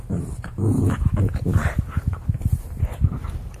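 Pug puppy making a string of short, rough vocal noises while playing, mixed with scuffling and clicks.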